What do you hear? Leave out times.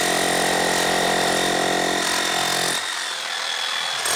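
Corded electric demolition hammer running steadily as it breaks into hard, stony ground.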